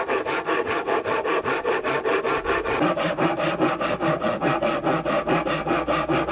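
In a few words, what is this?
hand saw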